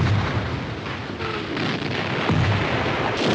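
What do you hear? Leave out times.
Artillery shell explosions in a continuous barrage.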